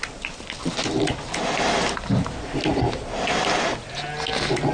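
Newborn piglet and sow calling in the farrowing straw: short, high piglet squeals and low sow grunts, with scattered clicks and rustles from the straw.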